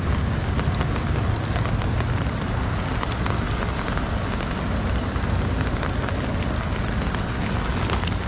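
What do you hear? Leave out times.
Steady rain pattering on the lake water and the kayak, a dense crackle of many small drops.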